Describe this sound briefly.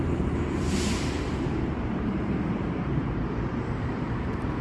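Steady rumble of traffic on a nearby street.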